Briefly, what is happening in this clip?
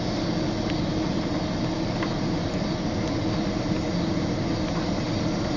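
Steady background noise with a faint constant hum.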